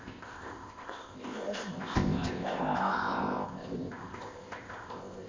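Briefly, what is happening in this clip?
Table tennis ball clicking off paddles and table in a rally, a run of short sharp taps.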